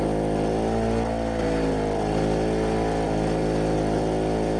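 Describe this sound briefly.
SIP Medusa T951 two-stroke portable generator engine running under the load of a plugged-in floodlight.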